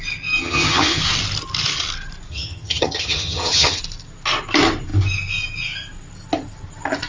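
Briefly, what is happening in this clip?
Spoonfuls of sugar tipped into a blender jar: a few short pours of granules, with scattered clicks and knocks of the spoon against the jar.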